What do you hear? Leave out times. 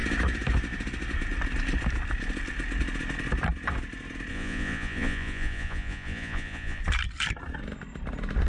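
Dirt bike engine running steadily while ridden, with low wind rumble on the microphone and a few sharp knocks.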